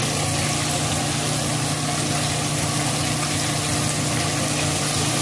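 Battered chicken legs deep-frying in hot oil in a skillet: a steady sizzle, with a low steady hum underneath.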